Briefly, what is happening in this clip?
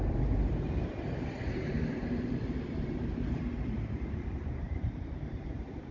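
KVB Stadtbahn light-rail train at the platform: a steady low rumble from its running equipment.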